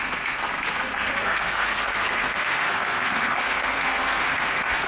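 Audience applauding steadily, growing a little louder about a second in.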